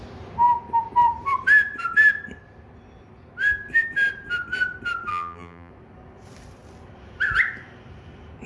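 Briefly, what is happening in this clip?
Cockatiel whistling a tune in two short phrases of stepped notes, the first climbing in pitch.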